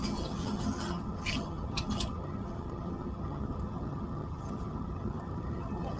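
Thin plastic stencil sheets being handled and swapped: faint rustles and a few light clicks, most of them about one to two seconds in, over a steady low hum.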